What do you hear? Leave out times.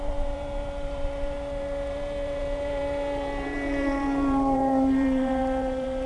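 Electric motor and propeller of a Maxi Swift FPV model plane in flight: a steady whine with several overtones.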